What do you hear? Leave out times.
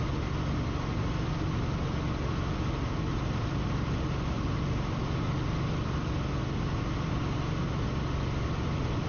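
Helicopter in flight: a loud, steady drone of rotor and engine that holds an even pitch throughout.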